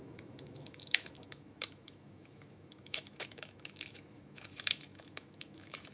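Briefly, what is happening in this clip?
Packaging of a boxed gouache paint set being unwrapped.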